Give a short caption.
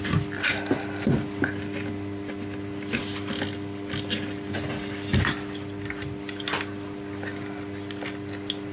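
Scattered light plastic clicks and knocks as the parts of a Zelmer vacuum cleaner's cord-rewind reel are handled and pressed together, over a steady low hum.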